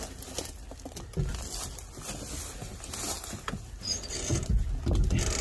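Crank-operated door window of an old car being wound down by hand, with irregular clicking and rattling of the glass and regulator, and a few louder knocks near the end.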